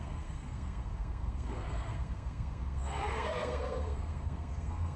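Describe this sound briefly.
The brushless motors of a small quadcopter buzzing at a distance.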